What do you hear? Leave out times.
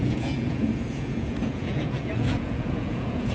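Indian Railways LHB passenger coaches rolling past: a steady rumble of steel wheels on the rails, with irregular clicks and clacks as the wheels cross rail joints.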